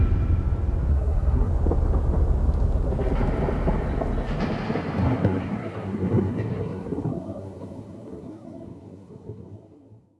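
Thunder: a low rolling rumble with scattered crackles that slowly fades away over about ten seconds.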